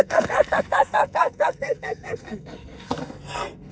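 A man laughing in a quick run of short 'ha' bursts, several a second, that trails off about two and a half seconds in, followed by a brief breathy noise.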